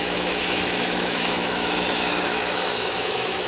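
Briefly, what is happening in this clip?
Corded electric drill running steadily, spinning the capstan shaft of a cable-driven servo arm.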